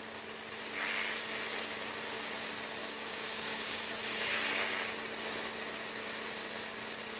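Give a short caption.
Pressure washer running, its high-pressure jet spraying water onto brick and concrete: a loud, steady hiss over a steady motor hum.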